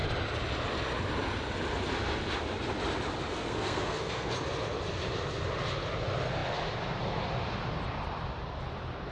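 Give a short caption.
Boeing 737-800 jet airliner on final approach, its two CFM56-7B turbofans running with a steady loud engine noise and a faint high whine.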